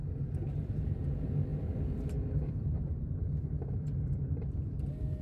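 Steady low rumble of a car's engine and tyres heard from inside the cabin while driving along a city street; it cuts in abruptly just after the start.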